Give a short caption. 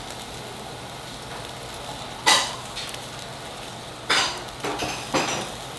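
Steel tongs clinking against a wire-mesh grill over charcoal as chunks of beef rib meat are turned: irregular sharp clinks.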